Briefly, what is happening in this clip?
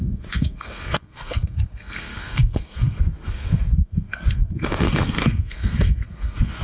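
Computer keyboard typing: irregular, quick key clicks and thuds, with a few short stretches of hissing noise.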